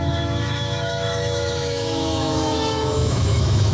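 Air horn of a BNSF GE diesel locomotive (ES44C4 leading) sounding a chord that drops in pitch as the lead unit passes, then cuts off about three seconds in. Under it and after it, the low rumble of the locomotives' engines and wheels on the rails continues.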